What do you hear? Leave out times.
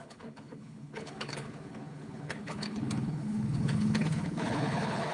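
Epson L8050 ink-tank printer starting its initial ink charge.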